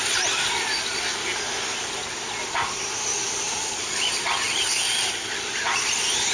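Electric motors of radio-controlled cars whining as they race on a dirt track, the pitch rising and falling with throttle, with a few quick upward sweeps as they accelerate.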